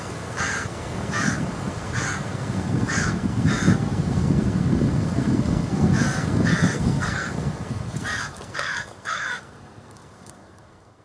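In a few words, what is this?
crow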